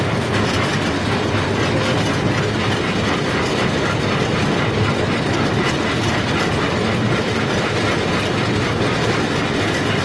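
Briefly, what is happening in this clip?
Solar-powered miniature ride-on train running on its narrow-gauge track: a steady clatter and rattle of the wheels on the rails and the small cars.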